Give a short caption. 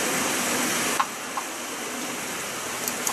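A steady, even hiss-like whir at about the level of speech.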